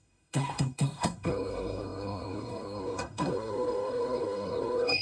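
Computerized embroidery machine's motor running for about four and a half seconds with a steady whine, starting with a few clicks and stopping with a short beep. Its rotation is stiff.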